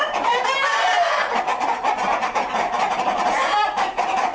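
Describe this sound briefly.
A large flock of New Hampshire chickens clucking and calling all at once in a dense, continuous chorus, with a rooster crowing at times.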